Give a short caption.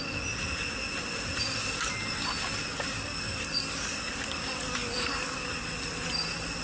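Steady drone of forest insects.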